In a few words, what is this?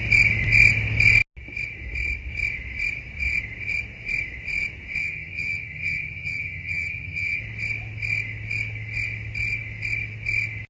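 cricket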